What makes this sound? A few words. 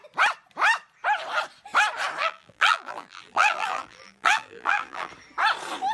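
dog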